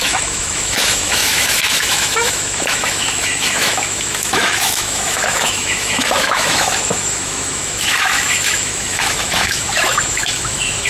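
Footsteps on loose stones, then hands lifting rocks and mud and sloshing in a shallow, trickling stream. Irregular stone knocks and small splashes.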